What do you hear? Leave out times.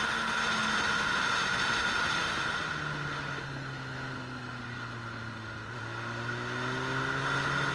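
Suzuki Bandit 600S's inline-four engine pulling hard and easing off again as the bike is ridden round a race track. Its pitch rises and falls several times.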